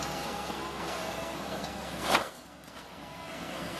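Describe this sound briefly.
Komatsu PC138 excavator's diesel engine running under changing hydraulic load as the boom, arm and bucket work. Several sharp clanks and knocks come through over it.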